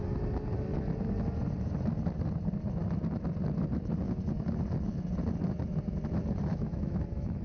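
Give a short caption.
Honda CB1300's inline-four engine at speed, heard from on board, its pitch rising again and again as it pulls through the gears, under heavy wind buffeting on the microphone.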